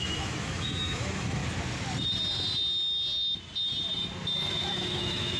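Roadside street noise: passing traffic and a murmur of voices, with a high, steady tone coming in about halfway through and holding on.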